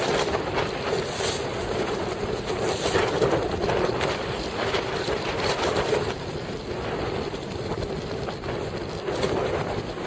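Wind buffeting the microphone over choppy open water, coming in gusts, with waves washing around the boat.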